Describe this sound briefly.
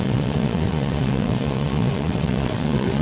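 Steady low rumble inside the passenger cabin of an Airbus A319 on final approach to landing: engine and airflow noise, even in level throughout.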